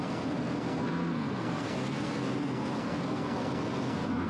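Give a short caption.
Jet ski engine running at low revs, its pitch shifting a little now and then as it holds against a strong flood current, over the rush of water and wind on the microphone.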